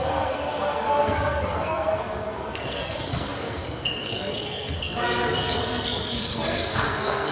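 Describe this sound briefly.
A basketball bouncing repeatedly on a hardwood gym floor during play, with players' voices ringing through the large hall.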